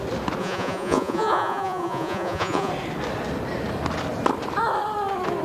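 Tennis rackets striking the ball in a baseline rally on a clay court: three sharp hits about a second and a half apart, with a drawn-out vocal cry falling in pitch after the first and the last hit.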